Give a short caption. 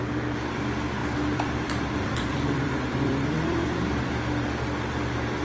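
Lasko Wind Machine floor fan running steadily with a low hum, ping pong balls riding its front grille.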